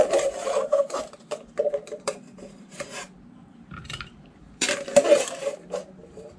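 Metal spoon scraping and clinking inside a metal pot while scooping out boiled jackfruit seeds, in three bouts, the pot ringing with each.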